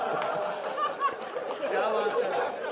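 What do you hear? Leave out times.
Speech and chatter: a man's amplified voice in a large hall with listeners talking and laughing at a joke.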